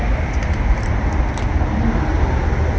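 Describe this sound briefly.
Steady outdoor background noise.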